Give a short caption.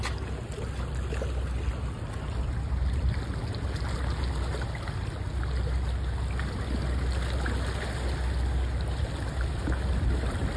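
Water lapping and trickling, with a low, uneven wind rumble on the microphone.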